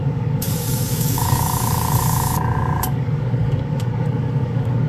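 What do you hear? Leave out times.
Gaahleri Ace airbrush blowing air in three spells of hissing as the trigger is held and let go. A steady mid-pitched tone comes in during each spell, over a steady low hum from the Gaahleri airbrush compressor and the spray booth fan.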